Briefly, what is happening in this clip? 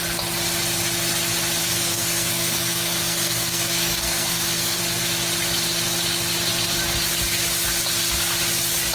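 Spice-coated blue crabs sizzling as they fry in oil in a wok, over a steady low hum. A few sharp clinks of the spatula against the wok come as the crabs are turned.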